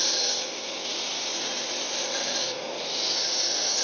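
Belt grinder sanding a wooden block held flat on its table against the running belt: a steady hiss of abrasive on wood over the faint hum of the motor. It drops away briefly about two and a half seconds in, then comes back louder.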